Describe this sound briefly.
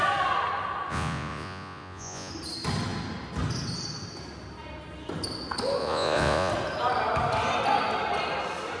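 Volleyball being struck during a rally.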